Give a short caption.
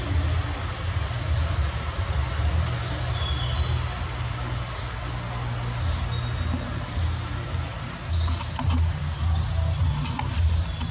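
Insects chorusing in the forest.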